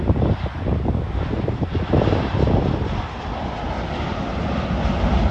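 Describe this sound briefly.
Jet engines of a Boeing 787 airliner on low final approach: a broad rumble and hiss that grows louder as the plane nears.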